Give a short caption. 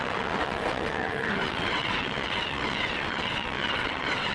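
Amtrak passenger train of Amfleet coaches passing close by at speed. The rumble builds, is loudest as the cars go by, with a rapid repeated high-pitched wheel noise, and cuts off suddenly as the last car passes.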